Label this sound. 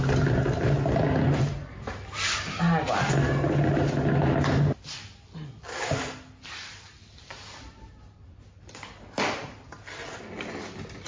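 impact wrench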